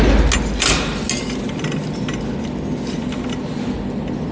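Small welded wire-mesh piece being handled: a thump at the start, then a few sharp metallic clicks over a faint steady low hum.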